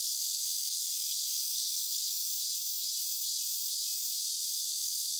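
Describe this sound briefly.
Min-min cicada (Hyalessa maculaticollis) singing loudly.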